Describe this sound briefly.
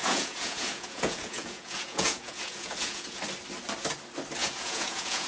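A taped cardboard box being ripped open with sharp tearing and crackling strokes.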